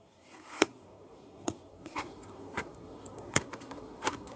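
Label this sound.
clicks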